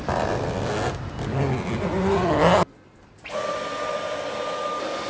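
A handheld vacuum cleaner with a brush nozzle runs over a window seat. Its sound wavers at first, cuts out suddenly about halfway through, and then comes back as a steady high whine.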